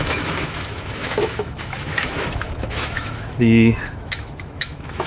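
Plastic packaging and bubble wrap crinkling and rustling as a wrapped winch rope and hook are handled and pulled from a cardboard box, with a few sharp clicks near the end.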